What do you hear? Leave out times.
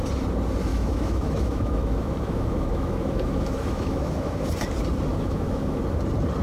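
Steady low rumble of a car heard from inside the cabin as it is driven: engine and road noise.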